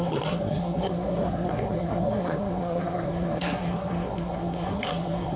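A person quietly chewing a macaron with the mouth closed: soft, scattered small mouth clicks and short squishy noises.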